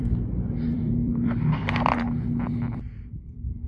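Footsteps scraping and clicking on a concrete path strewn with debris and broken glass, over a low outdoor rumble and a faint steady hum. The sound drops away suddenly about three seconds in.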